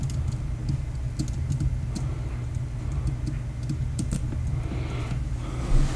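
Computer keyboard keys pressed in scattered single clicks and short runs as keyboard shortcuts are entered, over a steady low hum, with a brief louder sound near the end.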